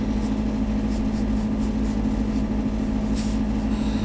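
Graphite pencil scratching on paper in short strokes, faint beneath a steady low hum.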